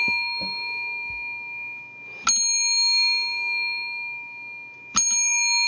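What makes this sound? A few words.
bell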